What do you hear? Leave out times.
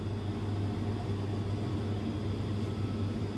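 Steady machine hum.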